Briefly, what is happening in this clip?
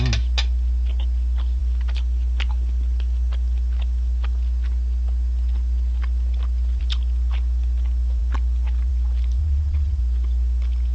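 Chewing a mouthful of steak: scattered faint mouth clicks and smacks.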